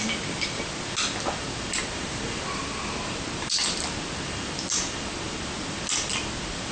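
About six faint, sharp clicks spaced out over a quiet room, the loudest nearly three and a half seconds in.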